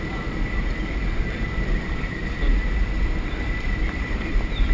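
Low rumbling wind noise on a head-mounted camera's microphone while cycling along a cobbled street, with a faint steady high tone over it.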